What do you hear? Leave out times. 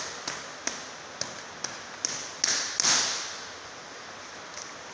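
Boxing gloves smacking leather focus mitts in pad work.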